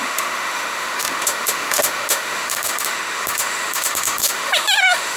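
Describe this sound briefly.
Cordless drill spinning a small bit through rubber heater hose into the conduit for rivet holes.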